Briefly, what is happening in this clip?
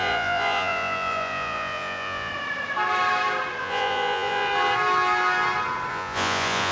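Emergency vehicle siren, a long wail slowly falling in pitch.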